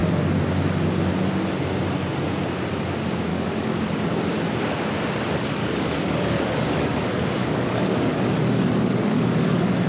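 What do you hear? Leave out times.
Ocean surf breaking and washing over a sandy shore in a steady rush.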